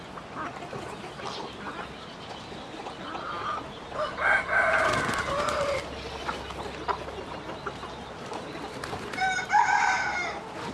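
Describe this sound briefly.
Chickens clucking in a coop.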